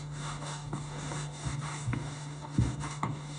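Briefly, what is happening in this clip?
Hands kneading a soft flour dough in a bowl: steady rubbing and squishing.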